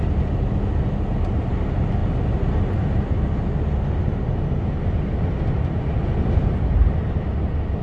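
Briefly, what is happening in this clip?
Inside the cab of a Mercedes-Benz Actros lorry cruising at road speed: a steady low drone from the diesel engine mixed with road noise.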